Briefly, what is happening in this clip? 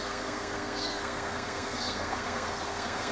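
Steady outdoor background of low hum and hiss.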